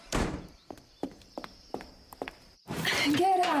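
A door shutting with one heavy thunk, then quick light footsteps on a hard floor, about three steps a second. A voice starts speaking near the end.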